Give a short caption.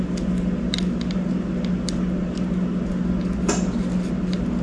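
Soldering iron tinning the solder pads of a lithium battery BMS board: faint clicks of wire handling, and two short hisses.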